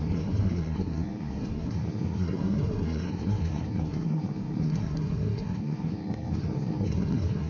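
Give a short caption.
Steady engine drone inside an airliner cabin while the plane taxis.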